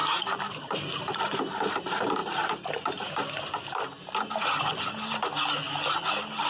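Long plastic spoon stirring wine must in a plastic fermenting bucket: quick, irregular knocks and scrapes of the spoon against the bucket over the swish of the stirred juice.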